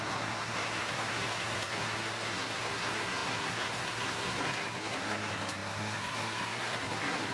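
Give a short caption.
Schlüter Super 1250 V tractor engine running a PTO-driven Heizohack wood chipper.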